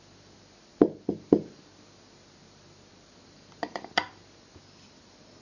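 Glass jars knocking on a countertop as they are handled. Three dull knocks come about a second in, then a quick cluster of sharper clinks around four seconds in.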